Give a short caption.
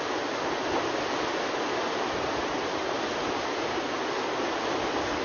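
River whitewater churning through a standing wave and hole: a steady, even rush of water.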